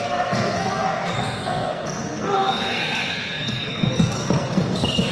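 Basketball bouncing on a hardwood gym floor, with sneakers squeaking and a crowd of voices chattering and calling out, echoing in a large gym.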